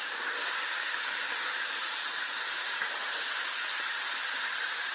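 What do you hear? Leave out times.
Raw chicken pieces frying in hot oil in a nonstick pan: a loud, steady sizzle as the meat sears.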